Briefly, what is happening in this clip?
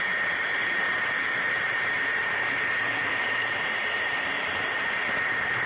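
HO-scale model train's small electric motor and gearing, heard up close, whining steadily while its wheels run along the rails.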